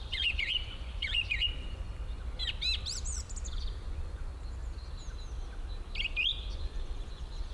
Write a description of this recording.
a very talkative bird sitting on one of the pine trees displaying its wide range of calls.